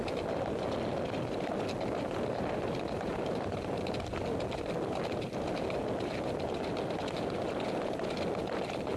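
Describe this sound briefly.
Horses' hoofbeats on a dirt track, heard from a ridden horse, under a continuous loud rumble of movement and air on the camera microphone.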